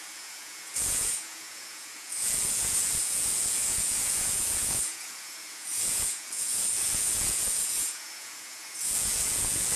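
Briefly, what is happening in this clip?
Power chipping hammer with a vacuum dust shroud chiseling floor tile and thinset loose.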